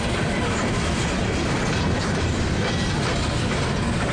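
Empty coal cars of a CSX freight train rolling past at close range: a steady, loud noise of wheels on the rails, with faint clicking as the wheels pass over the rail joints.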